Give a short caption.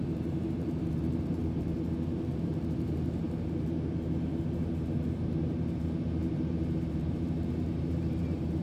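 Jet airliner cabin noise in flight, heard from inside the cabin: the turbofan engines and rushing air make a constant low hum with a few steady tones in it.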